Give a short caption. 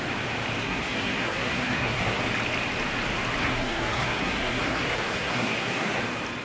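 Seawater pouring and bubbling into aerated shellfish display tanks.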